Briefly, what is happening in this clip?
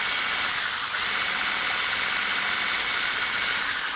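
Electric hand mixer with wire whisks beating eggs, sugar and oil in a glass bowl.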